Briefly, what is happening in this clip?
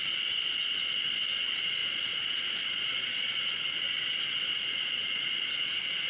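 Steady insect chorus in summer forest: an unbroken high-pitched drone that holds one pitch, with a fainter tone just below it.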